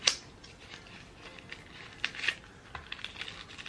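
Hands opening a small cardboard accessory box and unwrapping paper packaging: a few sharp clicks and light crinkling, the loudest click about a quarter second in.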